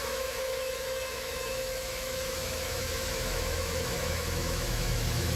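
A steady, hissing, rumbling drone with one held mid-pitched tone; a deep rumble swells and grows louder in the second half.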